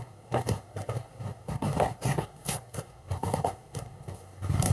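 Light, irregular clicks and taps of a small plastic earbuds charging case and its packaging being handled, about a dozen over four seconds, with a low steady hum coming in near the end.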